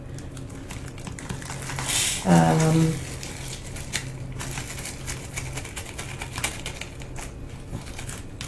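Many small, light clicks with some crinkling: diamond-painting resin drills and small plastic bags being handled while the kit is sorted into baggies. A short vocal sound comes about two and a half seconds in.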